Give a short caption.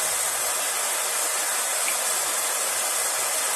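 Ultrasonic cleaner running, a steady even hiss with no change in level.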